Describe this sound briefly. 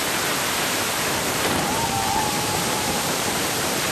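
A carpet of ground fireworks, many set pieces burning at once, giving a loud, steady hissing rush of sparks.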